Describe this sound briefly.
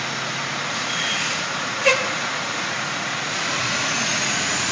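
A heavy rescue fire truck's diesel engine running as it pulls out.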